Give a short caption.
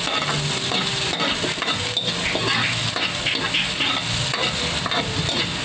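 Chopped onion and garlic sizzling in hot oil in an aluminium wok, with a metal ladle scraping and clinking against the pan as it is stirred.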